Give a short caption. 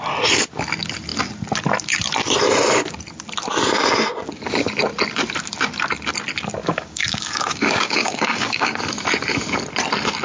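A person eating kongguksu close to the microphone: noodles slurped out of cold soy-milk broth and chewed, with the wet sounds of broth dripping off the noodles. Several long slurps stand out among the smaller chewing and mouth sounds.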